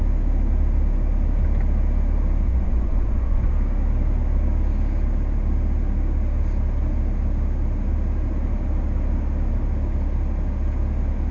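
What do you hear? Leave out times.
BMW 740d's straight-six turbodiesel idling at a standstill, heard from inside the cabin as a steady low drone, with a few light clicks from the cabin over it.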